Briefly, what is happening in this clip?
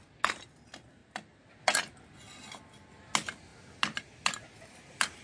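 A small hammer striking a broken terracotta flower pot on a concrete floor, cracking it into large shards.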